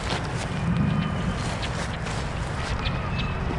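Outdoor ambient noise: a steady low rumble with a few faint clicks and short high chirps.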